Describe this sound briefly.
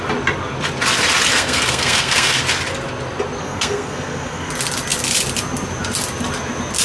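Wooden spoon clicking and scraping against a nonstick wok as blocks of instant noodles are pushed into vegetables simmering in water, over a low bubbling hiss.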